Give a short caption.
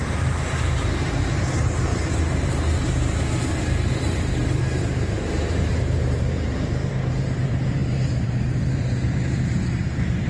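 BNSF freight train's lead diesel locomotives running hard upgrade as they pass close by, a steady deep engine rumble with wheels on rail.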